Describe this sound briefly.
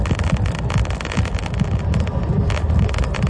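Road and engine rumble inside a moving car's cabin, low and steady, with frequent small clicks and rattles.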